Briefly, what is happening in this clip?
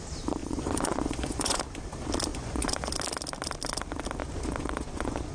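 Car driving over a rough road surface, heard from inside the cabin: a steady low rumble of engine and tyres.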